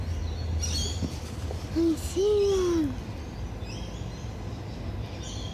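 A low hooting call in two notes about one and a half seconds in, a short one then a longer one that sags in pitch, over faint scattered high bird chirps and a low outdoor rumble.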